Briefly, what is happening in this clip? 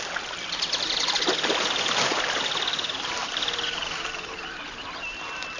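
Water sloshing and branches and leaves rustling and crackling as a jaguar drags a caiman carcass out of the river into dense brush, with short bird calls in the background.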